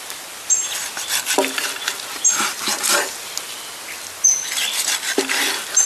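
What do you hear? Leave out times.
Cleaver cutting raw pork ribs on a wooden board: scattered knocks and scrapes.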